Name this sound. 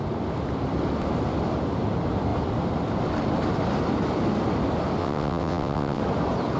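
water wash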